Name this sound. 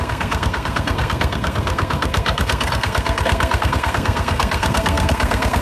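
walking tractor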